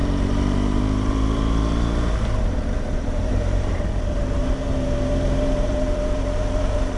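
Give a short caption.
Motorcycle engine running on the road.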